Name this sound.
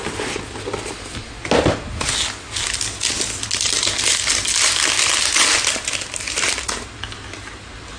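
foil wrapper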